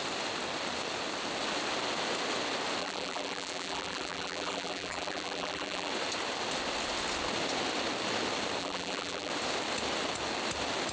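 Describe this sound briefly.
Torrential rain pouring down: a loud, steady, dense hiss of heavy rainfall.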